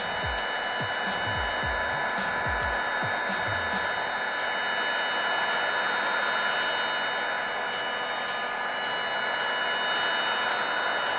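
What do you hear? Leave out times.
Cordless DeWalt heat gun running steadily.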